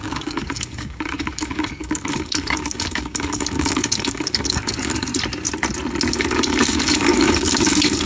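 Antifreeze draining from the loosened plastic drain plug of a BMW E46 coolant expansion tank, splashing into a bucket; the flow grows steadily louder toward the end as the plug opens further.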